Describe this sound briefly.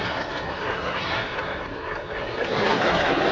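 Audience laughing.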